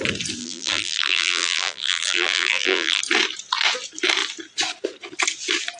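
A person biting into a fried chicken leg piece and chewing it close to the microphone: an irregular run of short, sharp mouth sounds, a few a second.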